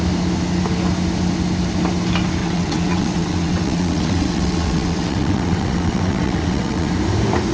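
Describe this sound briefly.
Backhoe loader's diesel engine running steadily at low revs while the backhoe arm digs slowly, with a few light clicks and knocks from the bucket working the soil.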